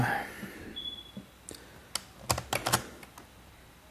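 Computer keyboard keystrokes: a few scattered taps, then a quick cluster of several keys about two and a half seconds in.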